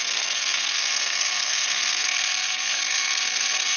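Genius CP micro RC helicopter's electric motor and gear drive spinning the rotor head at about 60% throttle: a steady, high whine with a whirring hiss, the pitch stepping up slightly about a second in.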